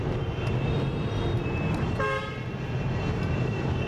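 Steady low traffic rumble, with a short horn toot about halfway through.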